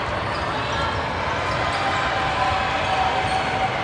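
A ball bouncing on a hard court floor during a game, with the voices of players and spectators behind it.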